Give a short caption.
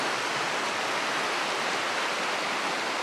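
Shallow river rushing over rocks and stones: a steady, even rush of water.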